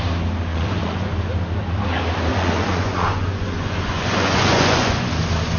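Sea waves washing onto the beach, with wind buffeting the microphone; one wash swells up louder about four and a half seconds in. Under it, a steady low engine drone.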